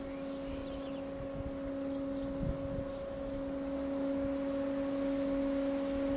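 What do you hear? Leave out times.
ÖBB regional express passenger train, CityShuttle control car leading, rolling slowly into the station: a steady hum over a low rumble, growing louder as the train comes closer.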